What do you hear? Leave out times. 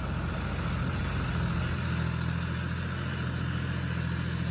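Tractor engine running steadily with a low, even note.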